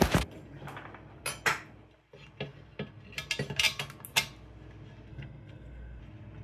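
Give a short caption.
Metal clinks and knocks from the elbow of a Nelson P150 big gun sprinkler being fitted back onto its base and brake assembly by hand. The knocks come in scattered clusters.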